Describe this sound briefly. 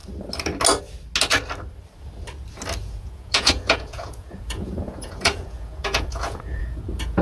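Irregular metal clicks and knocks of a socket wrench tightening the cylinder head bolts of a lawnmower engine over a new head gasket.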